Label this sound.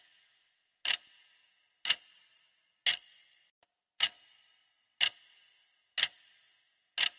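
clock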